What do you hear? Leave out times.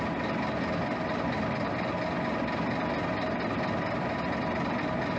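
Diesel bus engine idling steadily, the engine of a 2010 Scania K280 city bus.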